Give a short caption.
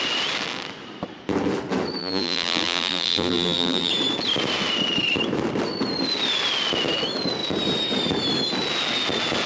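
Fireworks display.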